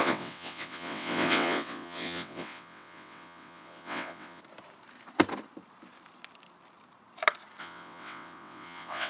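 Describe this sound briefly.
A cardboard box being opened and a pond pump unpacked by hand.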